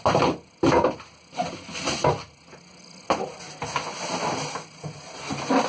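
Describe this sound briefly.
Packaging being handled while a box is unpacked: irregular rustling, scraping and knocks of cardboard, paper and styrofoam foam blocks.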